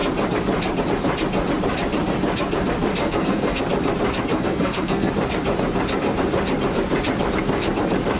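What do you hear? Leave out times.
Baldwin 2-8-2 steam locomotive working at full power up a climbing grade, heard close to its driving wheels: a steady, dense running noise with a fast, even run of sharp clicks.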